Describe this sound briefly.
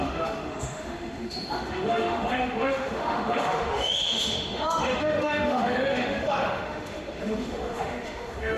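Basketball bouncing now and then on a hardwood gym floor, heard amid voices talking and calling out, all echoing in a large gym.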